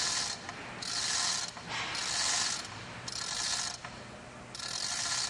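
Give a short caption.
Hand-operated chain hoist being worked.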